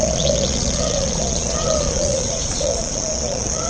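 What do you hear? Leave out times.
Woodland ambience: a steady high-pitched insect drone, with many short chirping animal calls, each rising and falling, repeated in quick runs.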